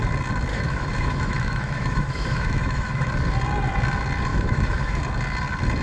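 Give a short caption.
Wind rushing over the microphone of an action camera on a track bicycle riding at speed, with a steady whine from the bike's wheels and chain rolling on the wooden velodrome boards.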